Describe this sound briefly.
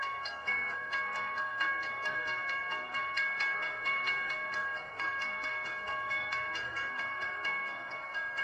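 Freight train's hopper wagons rolling past close by, wheels clicking and rumbling over the rail.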